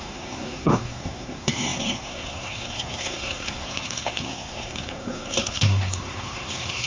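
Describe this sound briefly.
Water running from a clay jar's spout into a steel bowl of chopped lettuce, splashing as the lettuce is rinsed. It runs in two longer stretches with a short break between them, with a few light clinks of the bowl.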